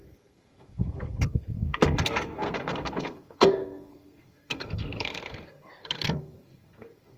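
Metal parts of a 14.5 mm anti-aircraft heavy machine gun clicking, clanking and scraping as it is taken apart by hand, with a sharp clack near three and a half seconds in. It goes mostly quiet for the last couple of seconds.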